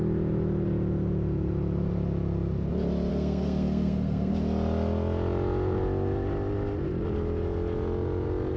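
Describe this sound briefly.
Suzuki SV650's 645 cc 90-degree V-twin engine, heard from the rider's seat while riding, its revs rising under throttle and dropping back again and again as the rider accelerates, shifts and eases off.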